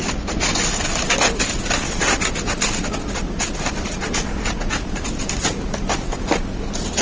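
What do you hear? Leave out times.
Scissors cutting colour paper.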